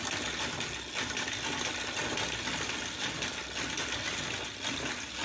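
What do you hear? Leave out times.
Homemade lever-arm and roller-chain drive rig on a bicycle running steadily, its aluminium linkages, chains and sprockets making a fast, even mechanical clatter.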